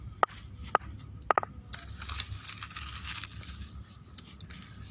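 A hand-held stone strikes a plant stem laid on a rock: four sharp knocks about half a second apart. Then comes a crackling rustle as the crushed stem is pulled apart by hand.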